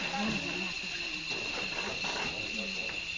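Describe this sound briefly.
Indistinct chatter of several voices, not close to the microphone, over a steady high-pitched whine that runs on without a break.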